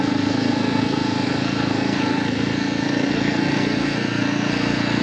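Dual-sport motorcycle engine running steadily at an even pitch, holding a constant speed without revving.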